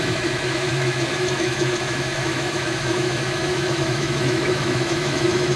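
MakerBot Replicator 2 3D printer printing a plastic bracelet: its print head buzzing steadily as it moves, with a low motor hum. The sound drops in level near the end.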